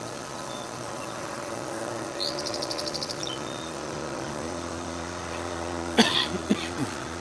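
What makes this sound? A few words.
airplane engine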